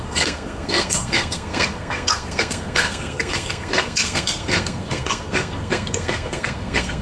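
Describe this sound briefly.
Close-miked eating sounds: a person chewing and biting into food, with many small irregular crunches and wet mouth clicks.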